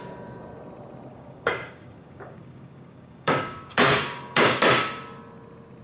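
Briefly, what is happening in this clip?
Orange-headed mallet striking a steel tube driver to drive a bearing onto a cement mixer's spindle shaft.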